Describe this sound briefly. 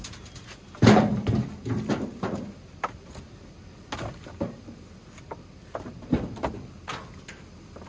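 Split firewood being stacked by hand: irregular wooden knocks and clunks as pieces are set down on the pile.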